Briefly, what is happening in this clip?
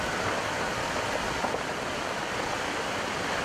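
Heavy rain pouring down on a flooded street as a steady hiss, with traffic driving through the standing water.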